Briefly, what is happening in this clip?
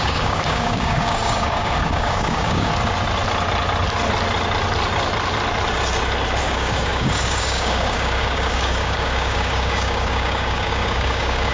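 Karosa B731 city bus's diesel engine running as the bus manoeuvres slowly, with hissing from its air brakes.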